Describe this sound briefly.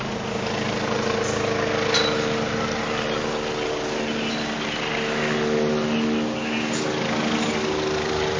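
Steady motor engine drone with several held tones that come and go.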